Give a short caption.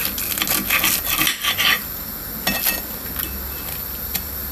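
Knife and fork cutting into crispy breaded fried chicken.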